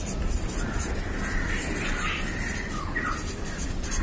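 Felt-tip marker scratching across paper as a word is written, faint and in short strokes, with birds calling now and then in the background.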